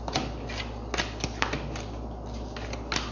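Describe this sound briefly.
Tarot cards being shuffled and handled by hand: a run of irregular light snaps and flicks of card stock.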